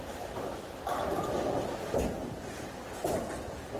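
Bowling alley din: bowling balls rumbling down the lanes, with several sharp knocks of balls and pins, the loudest about two seconds in and just before the end.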